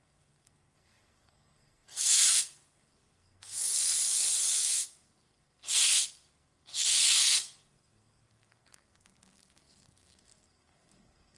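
Aerosol lubricant spray fired through a thin red extension straw in four hissing bursts, the second the longest at about a second and a half, wetting rusty lighter parts to loosen the rust.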